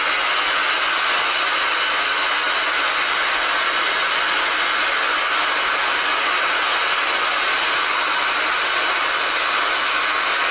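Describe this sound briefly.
Southern Railway S15 class 4-6-0 steam locomotive hissing steadily as steam escapes from its open cylinder drain cocks and from the top of the boiler: one unbroken hiss at an even level, with no exhaust beats.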